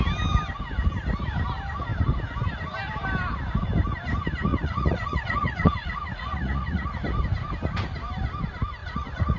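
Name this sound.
siren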